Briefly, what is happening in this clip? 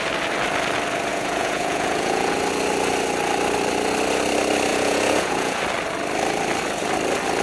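Go-kart engine heard on board, its pitch rising as it accelerates and falling away each time the throttle is lifted, several times over.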